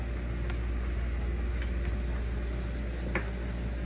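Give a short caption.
Pot of beet soup at a rolling boil on an electric stovetop: steady bubbling and sizzling with a few light clicks, over a constant low hum.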